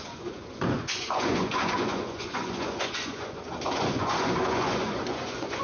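Bowling ball crashing into the pins about a second in, with the pins clattering, then the continuing rumble and clatter of the bowling alley.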